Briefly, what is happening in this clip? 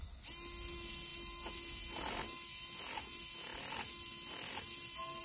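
Small hobby servo motor whirring as it turns plastic gears, with a few clicks early in its first run.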